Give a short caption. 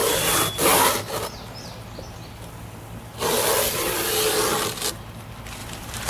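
Adhesive tape being peeled off a foam pool-coping form in strips.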